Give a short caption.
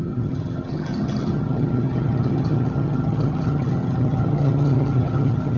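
Penn Zephyr mid-blower ceiling exhaust fan running with a steady motor hum and a loud rattle.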